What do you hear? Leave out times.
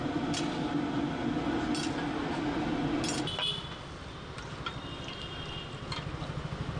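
Oil bubbling in a black iron kadai as small fritters deep-fry.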